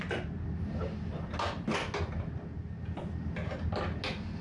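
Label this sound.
handling parts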